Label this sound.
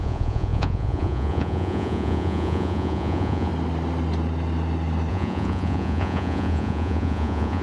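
excavator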